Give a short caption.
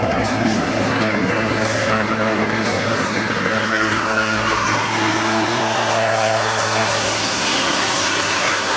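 Xenon gyroplane on floats flying low past, its engine and pusher propeller falling in pitch as it goes by, over the steady hum of the boat's motor.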